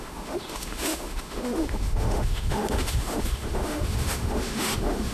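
Young puppies nursing, making many short squeaky calls one after another, with scattered small clicks.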